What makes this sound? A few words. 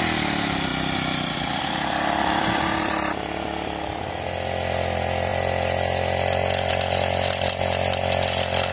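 brush cutter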